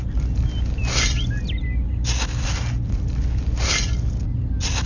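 Wheat grains scooped with a small toy shovel and tipped into a plastic toy trailer: a short dry rattling rush of grain about every second and a quarter, five times, over a steady low hum.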